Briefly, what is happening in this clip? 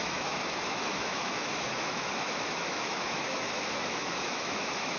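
Steady rush of a river flowing over a shallow gravel bed.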